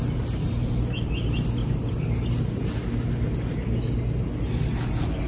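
Outdoor background: a steady low hum, with a few faint bird chirps about a second in.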